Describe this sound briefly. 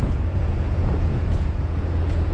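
Motorbike running at a steady speed, its low engine hum mixed with wind rushing over the microphone.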